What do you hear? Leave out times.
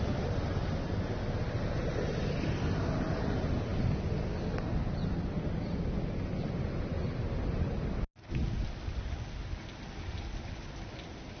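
Steady noise of heavy rain and water.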